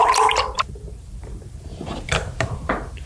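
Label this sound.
pouring liquid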